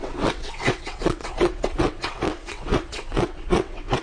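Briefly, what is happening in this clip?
Chunks of frozen shaved ice being bitten and chewed: a dense, unbroken run of crisp crunches and cracks.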